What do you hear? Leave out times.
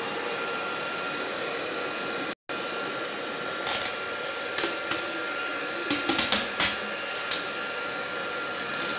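Hair dryer blowing steadily with a faint whine.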